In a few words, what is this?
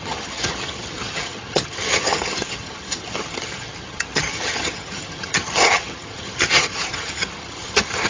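digging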